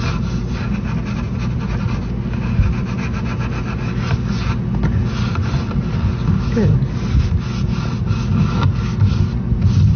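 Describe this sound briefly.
A hand rubbing finish into the grain of a turned wooden chair leg, with a steady scratchy rubbing and a few light knocks against the wood.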